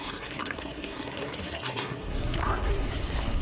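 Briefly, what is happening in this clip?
Shallow mountain stream running fast over rocks: a steady rush of water with many small splashes.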